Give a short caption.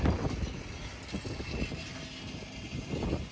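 Tow truck running, with irregular low rumbling and repeated clunks and rattles of metal.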